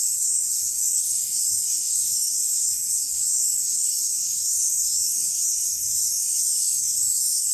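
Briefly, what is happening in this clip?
A steady, even high-pitched hiss that does not change, over a faint low rumble.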